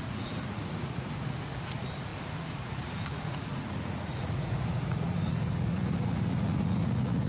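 A steady high-pitched insect chorus, with a low rumble underneath that grows louder about halfway through.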